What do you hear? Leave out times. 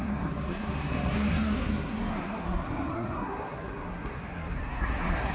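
Street traffic: cars passing by one after another, their sound swelling and fading several times over a low engine rumble.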